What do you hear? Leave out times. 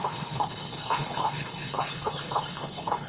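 Chickens clucking in a string of short, separate notes.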